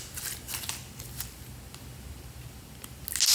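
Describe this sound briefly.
Glossy gold glitter slime being squeezed out of a bottle and worked between the fingers: irregular wet clicks and pops.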